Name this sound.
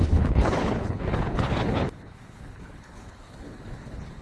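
wind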